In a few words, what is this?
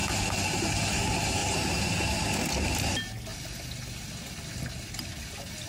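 spoon and bowl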